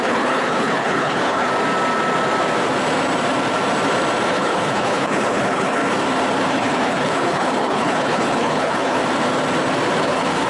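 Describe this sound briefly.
High-speed passenger ferry running at speed: a loud, steady drone of engines and rushing water from the wake and spray, with a thin steady high whine throughout.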